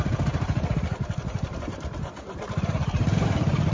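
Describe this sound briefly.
Motorcycle engine running while riding along a rough dirt track. A heavy low rumble swells and drops away several times.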